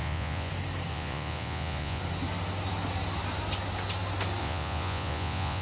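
Steady low drone of a large engine running at a constant speed, with a few light clicks about four seconds in.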